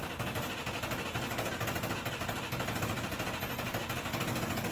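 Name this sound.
tractor engine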